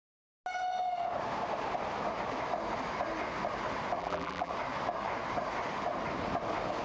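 Renfe Class 130 'Patito' train running along the platform: a steady rolling rumble of wheels on rails with a light clickety-clack. The sound cuts in suddenly about half a second in with a brief high tone.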